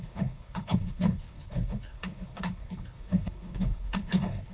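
Irregular light clicks, about two a second, with soft handling sounds between them, as a long drain bolt is unscrewed by hand from the bottom of a marine diesel's raw-water sea strainer.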